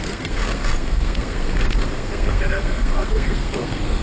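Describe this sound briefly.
Wind buffeting the camera microphone in uneven low gusts, with faint short chirps here and there.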